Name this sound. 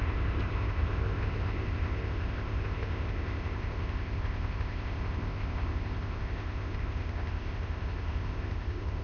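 truck engine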